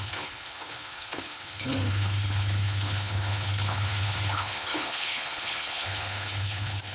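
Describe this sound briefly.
Chopped onions and tomatoes sizzling in oil in a metal pressure-cooker pot, with a steel spoon stirring and scraping against the pot in scattered sharp clicks.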